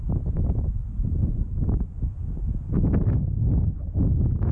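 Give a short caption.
Wind rumbling on the microphone, in loud gusts with brief lulls.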